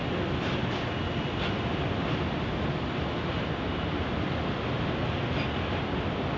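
Jet airliner engines running, a loud, steady roar.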